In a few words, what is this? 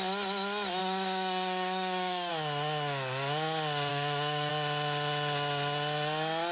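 chainsaw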